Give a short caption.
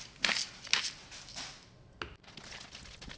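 Pepper mill grinding black peppercorns.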